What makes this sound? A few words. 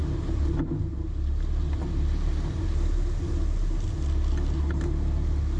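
boat engine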